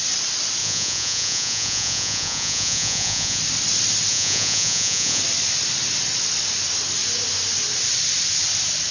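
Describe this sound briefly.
Compressed-air spray gun spraying a coat of colour onto a wooden door: a steady high hiss of air and atomised finish.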